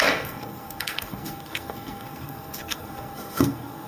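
Plastic housing of a small sensor cracking as a knife blade pries its ultrasonically welded seam apart: a sharp snap about a quarter second in, a smaller click about a second in, and another crack near the end, with faint ticks of the blade between.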